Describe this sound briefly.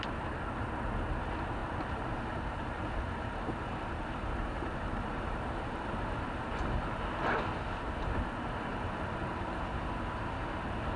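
Steady engine and tyre noise heard from inside a moving car on a wet sealed road.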